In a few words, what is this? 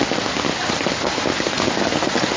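water splashing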